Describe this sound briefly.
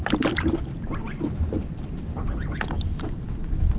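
A goose's bill striking into a plastic basin of water holding live crucian carp: irregular splashes and sloshes as it jabs at the fish.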